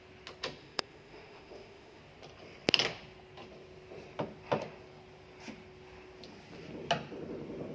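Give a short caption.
Scattered metal clicks and knocks of lock hardware being handled as the trim plate is fitted back onto an armored steel door's lock.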